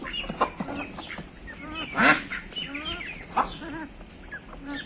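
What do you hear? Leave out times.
Domestic goose honking among chickens clucking and chattering: a steady run of short, repeated bird calls, with a few louder honks or squawks standing out.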